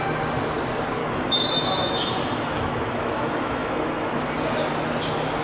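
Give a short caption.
Sneakers squeaking on a hardwood gym floor and a basketball bouncing during full-court play.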